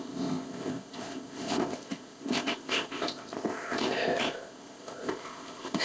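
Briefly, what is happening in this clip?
Cardboard packaging being handled and opened: box flaps lifted and an inner cardboard box slid and lifted out, with irregular rustles, scrapes and light knocks.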